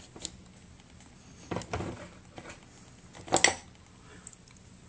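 Makeup items being handled and set down on a table: a soft knock with a rustle about two seconds in, and a sharper click, the loudest sound, a little after three and a half seconds.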